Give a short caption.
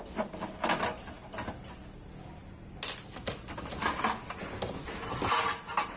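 Clicks, taps and scrapes of a DVR's sheet-steel case being handled as its unscrewed top cover is worked loose and lifted off.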